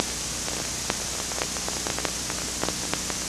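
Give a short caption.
Steady tape hiss with a low electrical hum and scattered faint clicks: the noise floor of a dubbed videotape carrying no recorded sound.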